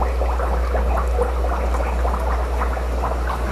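Fish-room background of aquarium water faintly bubbling and trickling, a dense patter of tiny ticks over a steady low hum.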